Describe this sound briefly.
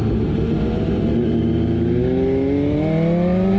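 BMW S1000RR inline-four engine running under way.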